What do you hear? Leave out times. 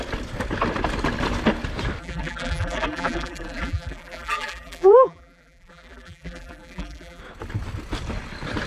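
Mountain bike riding fast down a rough, rocky and rooty dirt trail: tyres rumbling over the ground, with the chain and frame rattling and clattering over the bumps.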